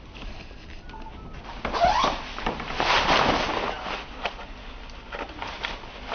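Footsteps and clothing rustle in a small room, with one short rising tone about two seconds in.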